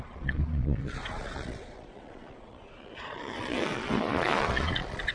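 Wind rumbling on the microphone and water sloshing, then a rising splashing hiss in the last couple of seconds as an 8-foot cast net lands spread open on the water.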